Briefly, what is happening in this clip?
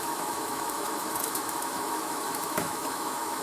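Hot air rework station running, its blower giving a steady, even hiss.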